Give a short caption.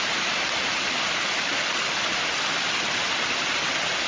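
Small creek waterfall pouring steadily over rock ledges into a pool.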